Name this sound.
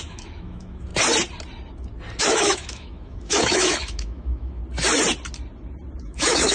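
dog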